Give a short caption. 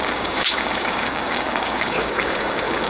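Firewood burning in a wood stove: a steady hiss with scattered sharp crackles and pops.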